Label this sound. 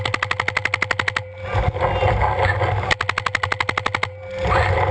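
paintball marker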